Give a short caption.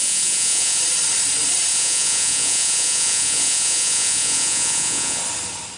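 Compressed air from an air brake system hissing steadily.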